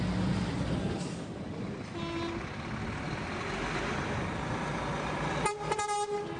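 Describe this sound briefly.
Heavy trucks' diesel engines rumbling as they pass slowly.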